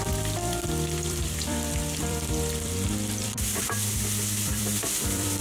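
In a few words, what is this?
frying food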